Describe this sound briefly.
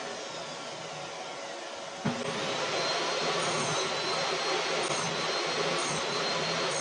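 Table saw running.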